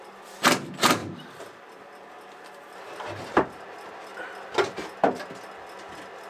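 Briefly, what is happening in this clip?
Plywood panel being handled and fitted into a wooden cabinet opening.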